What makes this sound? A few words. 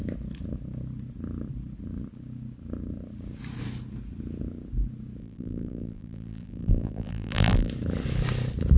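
cat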